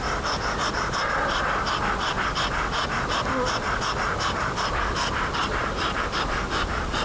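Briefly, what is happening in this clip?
Bee smoker's bellows being pumped.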